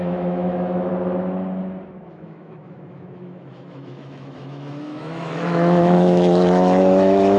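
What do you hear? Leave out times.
2020 Cupra Leon Competición TCR race cars' turbocharged 2.0-litre TSI four-cylinder engines accelerating hard, the pitch climbing in each gear and dropping sharply at each quick upshift of the sequential gearbox. One car pulls up through several gears.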